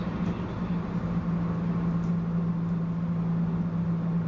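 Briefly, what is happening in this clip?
Running sound inside a 221 series electric train motor car: the MT64 DC traction motors and gears whine under the floor over rail noise and a steady low hum.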